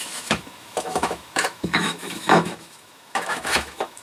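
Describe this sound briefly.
Handling and packing noises: paper sheets and plastic bags rustling and wooden kit parts clicking and knocking as they are put back into a cardboard box.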